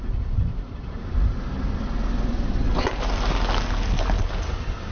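A car tyre rolling over a clump of cacti in a small plastic pot, crushing them: a burst of crunching and cracking starts about three seconds in and lasts about a second and a half, over the car's steady low rumble.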